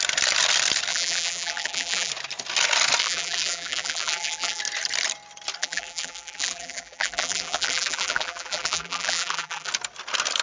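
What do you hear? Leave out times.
Twin-shaft shredder's steel cutter discs crushing a hard plastic toy truck: dense crunching, cracking and snapping of plastic.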